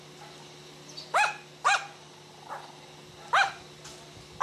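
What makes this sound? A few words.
dog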